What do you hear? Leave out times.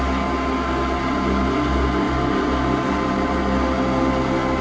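Wood lathe running with a steady hum while a turning tool cuts the rim of a spinning redgum bowl, making a hissing scrape in repeated short passes.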